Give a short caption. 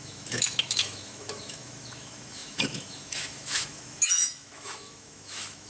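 Irregular metallic clinks and taps of a spanner working the centre nut of the cast-iron belt pulley on an old twin-cylinder air compressor pump. A steady high hiss lies underneath.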